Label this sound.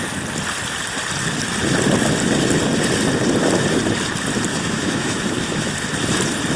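river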